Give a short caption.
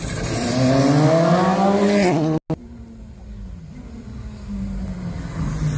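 Rally car engine revving hard as the car approaches.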